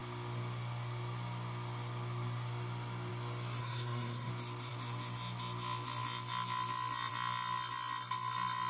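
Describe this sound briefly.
Grinder motor running with a steady hum.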